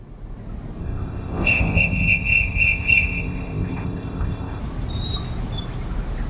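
Outdoor street ambience fading in: a steady low rumble, with a songbird trilling a quick run of about six notes about one and a half seconds in and a few short high chirps later. A brief sound falling in pitch comes with the trill and is the loudest moment.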